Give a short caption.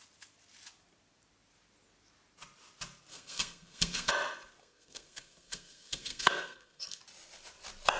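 An apple being peeled with a Y-peeler, faint scraping ticks with each stroke.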